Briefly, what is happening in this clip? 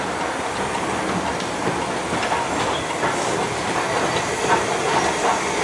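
Southern Railway Lord Nelson class steam locomotive 850 running tender-first into the station.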